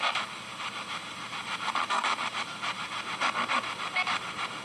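P-SB7T spirit box sweeping through FM radio stations, played through a small Esteban G-10 guitar amp and a noise-gate pedal: a low hiss broken by short snatches of station sound, the loudest about two seconds in.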